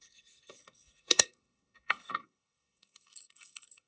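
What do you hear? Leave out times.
Sparse sticky clicks and short crackles of glossy slime being handled.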